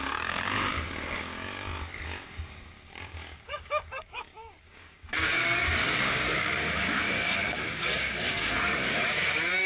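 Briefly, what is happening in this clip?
Helmet-camera sound of off-road motorcycle engines.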